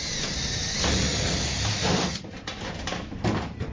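Cordless drill running under load, boring through the sheet-metal deck panel of a race car for a couple of seconds before stopping abruptly. A sharp knock follows near the end as the drill is set down on the panel.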